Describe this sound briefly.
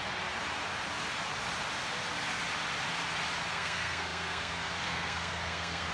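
Highway traffic: a steady rush of tyres on wet pavement.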